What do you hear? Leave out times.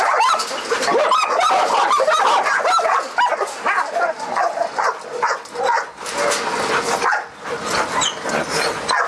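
Young pit bull–pointer cross dog barking and yelping aggressively in a rapid, unbroken string.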